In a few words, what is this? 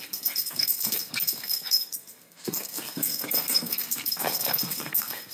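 dog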